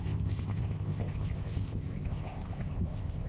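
Water splashing and trickling along the hull of a small paddled boat under way.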